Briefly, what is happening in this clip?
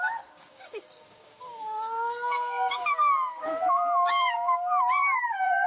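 Wolf pups howling together: several high, wavering howls overlapping, with short sharp cries among them.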